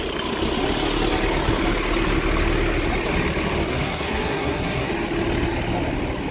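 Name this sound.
van engine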